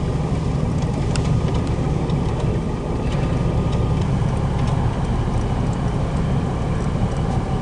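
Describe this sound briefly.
Fishing boat's engine running at a steady idle, a continuous low hum.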